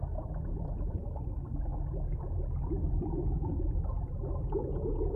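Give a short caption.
Underwater ambience: a steady low rumble of moving water with soft, irregular bubbling and gurgling.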